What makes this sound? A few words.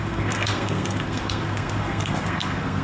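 hand tool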